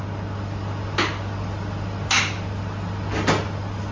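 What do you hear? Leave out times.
Dishes and plastic containers clinking and knocking as a dishwasher is unloaded and they are set down in a dish rack: about nine separate sharp clinks spread out.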